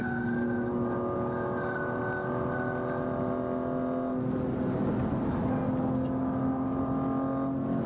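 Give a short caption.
BMW E36 M3's straight-six engine heard from inside the cabin, pulling hard at high revs on track. Its pitch drops and climbs back several times as the driver lifts and changes gear.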